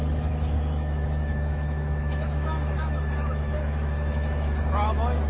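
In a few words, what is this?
tractor engine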